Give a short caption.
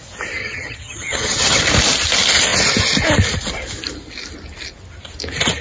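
Long grass rustling and the soft thuds of a dog's paws as it runs after and pounces on a toy lure dragged through the grass on a cord.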